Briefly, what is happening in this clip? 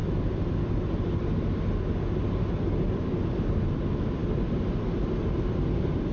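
Subaru Legacy (BH5) cruising at a steady speed, its engine and tyre-on-road noise heard from inside the cabin as an even, low rumble.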